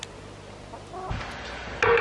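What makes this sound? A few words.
rooster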